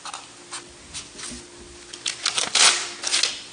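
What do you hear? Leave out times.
Felt-tip marker writing on a paper notepad page: many short scratching strokes.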